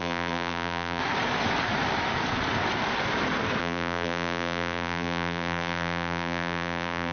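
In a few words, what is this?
rain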